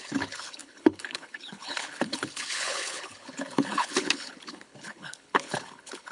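Water being bailed out of a swamped wooden boat with a bucket: rushes of water poured out, and many sharp knocks and clatters of the bucket and hands against the wooden hull.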